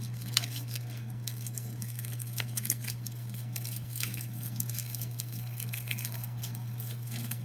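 Light crinkling and scattered small clicks of thin plastic bottle strip being handled and pulled taut as netting knots are tied with a plastic netting shuttle, over a steady low hum.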